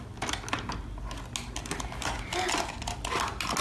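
Plastic toy toilet being handled and opened: irregular small clicks and taps of its plastic lid and parts against the cardboard box.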